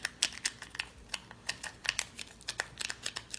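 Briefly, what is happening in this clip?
Small foil sachet crinkling and crackling in the fingers as it is squeezed and shaken out over a plastic cup.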